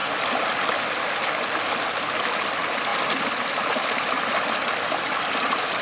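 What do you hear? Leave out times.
Shallow mountain creek running over and between boulders and stones: a steady, even rush of flowing water.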